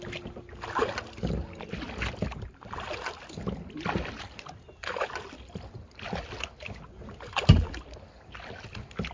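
Kayak paddle strokes: the double-bladed paddle dipping into and pulling through the water on alternate sides, splashing about once a second. A thump about seven and a half seconds in is the loudest sound.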